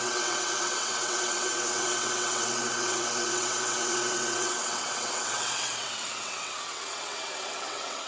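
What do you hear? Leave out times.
Random orbital sander running steadily against the wooden plywood hull, with a dust-extraction vacuum drawing through its hose.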